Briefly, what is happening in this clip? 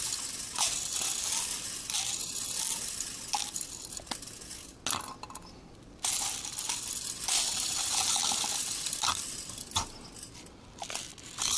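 Small plastic beads rattling and clicking as they are tipped out of twist-open plastic capsules into a motorcycle exhaust tip, with sharp clicks from the capsules being handled.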